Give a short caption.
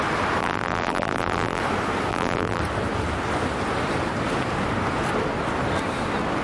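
Steady, loud rushing of wind buffeting the phone's microphone, with no distinct pitched sound.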